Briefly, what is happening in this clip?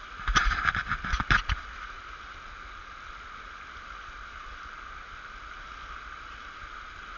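Rushing whitewater of a river rapid around an open canoe, a steady hiss.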